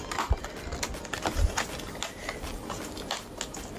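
Fingers working the cardboard of a Pokémon booster box, prying at its top flap: a string of irregular small clicks and scrapes on the card, with a few soft thumps.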